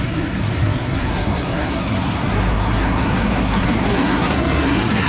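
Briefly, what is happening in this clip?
A steady low outdoor rumble, with the dry rustle of lemongrass stalks being handled and pulled from the clump.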